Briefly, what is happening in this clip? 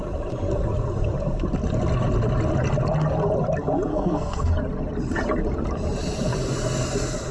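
Scuba diver breathing through a regulator underwater.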